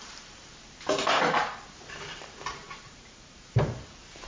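Small household objects handled on a wooden tabletop: a short clattering rattle about a second in, and a single dull knock about three and a half seconds in as something is set down on the table.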